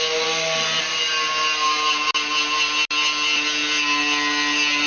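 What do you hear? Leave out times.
Corded electric angle grinder with a wire brush, scrubbing rust spots off a steel tractor fender: a steady motor whine under a hissing scrape.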